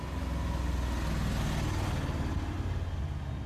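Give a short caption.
Street traffic.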